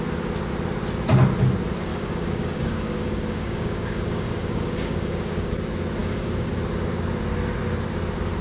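Clanks of metal parts on a tire changer machine as it is being assembled: a short knock at the start and a louder clunk about a second in, over a steady low mechanical hum.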